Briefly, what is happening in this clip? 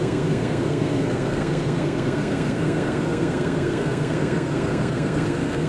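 A tractor engine running steadily under load.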